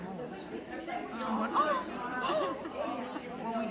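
People talking: voices and chatter of a crowded hall.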